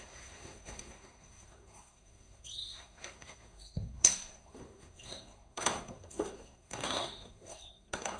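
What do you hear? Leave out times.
Pet canaries giving short high chirps now and then, among light clicks and knocks.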